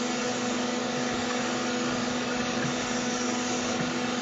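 Steady electrical hum from a windshield wiper motor on an H-bridge servo controller, with a faint high-pitched whine that comes and goes twice for about a second as the motor is driven slowly to a new position.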